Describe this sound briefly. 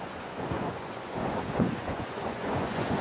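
Wind buffeting the microphone in irregular gusts and thumps over a steady wash of harbour water.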